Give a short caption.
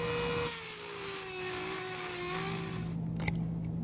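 Handheld Dremel rotary tool whining as it cuts through a plastic radiator shroud, its pitch wavering and dipping, with a short break.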